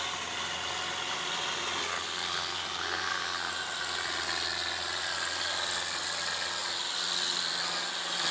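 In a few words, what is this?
tractor engine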